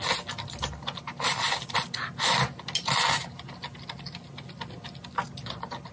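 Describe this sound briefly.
Close-miked slurping of glass noodles and spicy broth, with sips from a small bowl and quieter chewing between.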